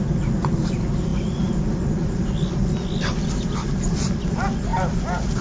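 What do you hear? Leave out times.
Steady low rumble throughout, like wind on the microphone.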